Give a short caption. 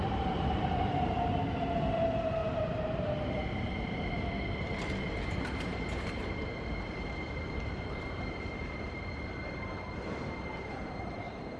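Electric train running through the station.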